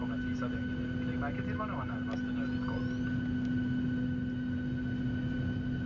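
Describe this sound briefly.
Steady cabin hum inside a Boeing 737-600 on the ground: a strong low drone with several fainter, higher steady tones from the running aircraft's engines and air system.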